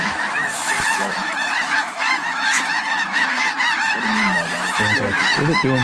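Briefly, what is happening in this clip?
A large flock of snow geese calling overhead: a dense, continuous chorus of many short, high honking calls overlapping one another.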